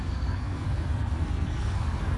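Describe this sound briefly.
Road traffic at a street intersection: a steady low rumble of car engines and tyres.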